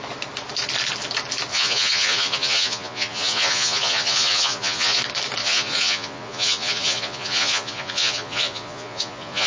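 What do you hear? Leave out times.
Crinkling and crackling of a snack bag being handled and opened by hand, with a few brief pauses.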